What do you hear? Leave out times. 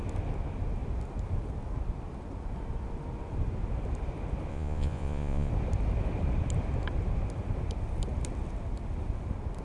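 Wind noise on the camera microphone from the airflow of a paraglider in flight: a steady, gusty low rushing that rises and falls with no break.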